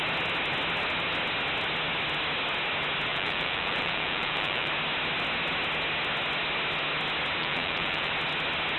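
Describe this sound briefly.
Blade 180 quadcopter's motors and propellers in flight, heard through its onboard camera.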